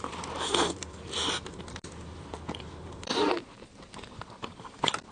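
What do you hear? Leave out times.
Close-miked eating sounds: biting into and chewing a cream puff with a flaky pastry shell, with crackly crunches and soft mouth sounds, a few louder crunches along the way.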